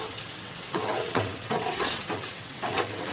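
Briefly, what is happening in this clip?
Sevaiyan (vermicelli) sizzling in a pan on a gas stove while a spatula stirs it and scrapes against the pan in frequent short strokes. The last of the cooking water is being cooked off.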